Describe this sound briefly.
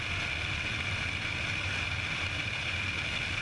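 2008 Ford Mustang Bullitt's 4.6-litre V8 running at an even, steady pitch, with road and wind noise from the moving car.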